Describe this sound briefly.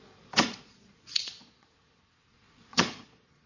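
Irregular sharp clicks and taps of tools and fingers on a TV circuit board while an electrolytic capacitor is desoldered and pulled out.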